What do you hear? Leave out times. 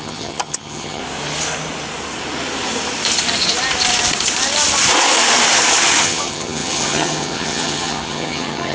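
Audi A1 hatchback being driven hard on a show course: the engine is revving.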